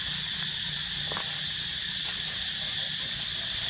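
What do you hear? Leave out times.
Steady chorus of insects in the trees: a constant high buzz that never breaks, with a low steady hum beneath it and a few faint ticks.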